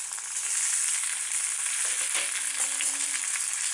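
Hot oil sizzling in a steel kadai as cut tomato pieces are tipped in on top of frying onions. The sizzle jumps up at once as they land, then carries on steadily.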